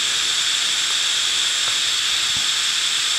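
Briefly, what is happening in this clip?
Steady hiss of recording noise and room tone picked up by a phone screen recording.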